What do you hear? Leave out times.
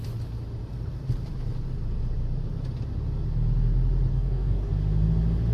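A car's engine and road noise heard from inside the cabin while driving.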